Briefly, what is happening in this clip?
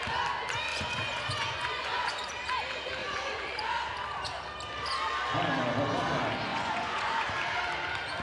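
Basketball game sounds on a hardwood court: sneakers squeaking, the ball bouncing, and players and spectators calling out.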